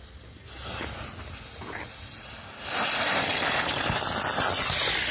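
Xplode Smoke Bird smoke firework burning. A faint fizz swells about half a second in, then turns into a loud, steady hiss about two and a half seconds in as the red smoke charge pours out.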